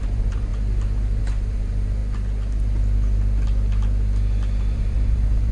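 Steady low electrical hum with scattered, irregular small clicks.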